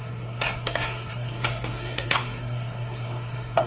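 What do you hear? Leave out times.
Irregular light clicks and taps of a metal spoon scraping and knocking against a plastic measuring cup while scooping out thick pudding mixture, over a steady low hum.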